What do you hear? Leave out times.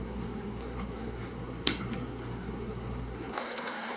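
A hobby knife cutting on a wooden table gives irregular sharp clicks and ticks over a steady hum.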